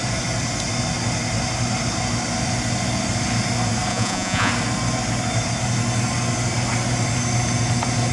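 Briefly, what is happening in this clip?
Vitronics GP-103 conveyor furnace running with its heated zones open: a steady hiss with a low hum from the machine, broken by a few faint clicks.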